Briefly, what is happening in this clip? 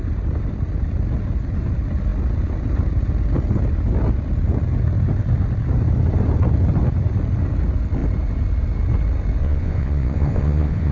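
Steady low rumble of a vehicle running along without a break.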